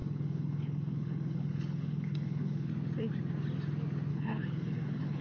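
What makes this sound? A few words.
engine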